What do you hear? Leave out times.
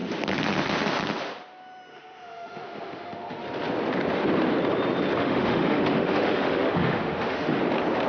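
Dense barrage of fireworks and firecrackers: continuous crackling and banging.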